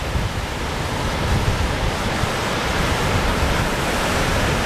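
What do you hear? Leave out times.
Ocean surf breaking and washing on the shore in a steady rush, with wind buffeting the microphone in an uneven low rumble.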